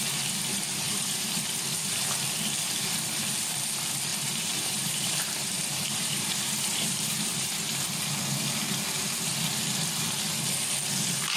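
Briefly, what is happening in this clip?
Sliced onions and tomatoes sizzling steadily as they fry in oil in a nonstick frying pan.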